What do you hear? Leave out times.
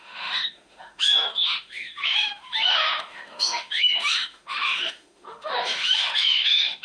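Lutino Indian ringneck parakeet calling and chattering without pause, a run of short, raspy calls in quick succession with brief gaps between them.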